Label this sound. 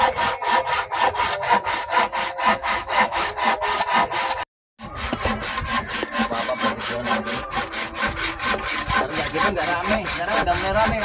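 hand saw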